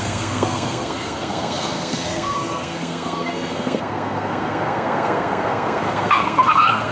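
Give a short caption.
Emergency vehicles passing on the road in several short clips cut together: fire engines and a fire department car going by, with engine and road noise.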